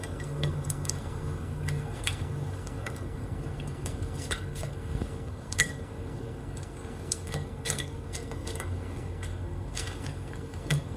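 Light clicks and taps of fried sabudana vadas and fingers against plates as the vadas are lifted off a steel rack and set down one by one on a serving plate. The clicks come at irregular intervals, and the loudest comes about five and a half seconds in.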